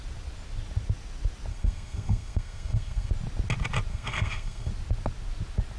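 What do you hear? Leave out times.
Wind buffeting the camera's microphone.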